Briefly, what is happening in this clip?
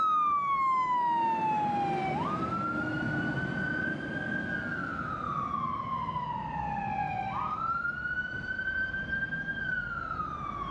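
Volvo FL fire engine's diesel engine running as it pulls out.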